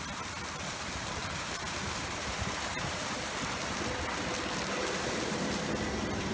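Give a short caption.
New Holland TC5070 combine harvester running and cutting sunflowers: a dense, steady mix of engine hum and machinery noise.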